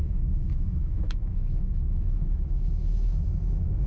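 Renault Scala diesel driving, heard from inside the cabin: a steady low rumble of engine and road noise, with a single sharp click about a second in.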